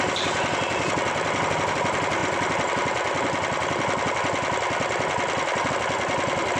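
Honda GX390 single-cylinder four-stroke engine running steadily with a rough, rattling knock through its fast, even beat, which the mechanic suspects comes from a worn bearing.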